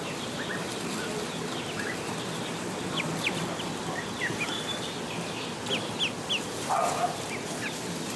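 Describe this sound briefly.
Ducklings peeping faintly: scattered short, high cheeps.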